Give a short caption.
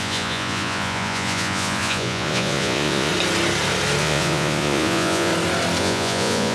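Street traffic noise over a steady low hum.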